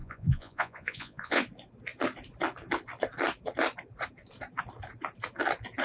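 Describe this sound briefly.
Close-miked chewing of spicy chicken biryani.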